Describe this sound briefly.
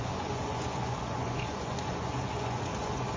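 Pomfret deep-frying in a wok of hot oil: steady sizzling and bubbling with scattered small pops, over a steady low hum.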